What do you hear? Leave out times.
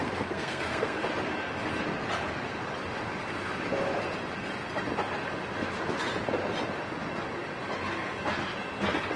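Freight train's boxcars and tank cars rolling past close by, wheels clicking steadily over the rail joints.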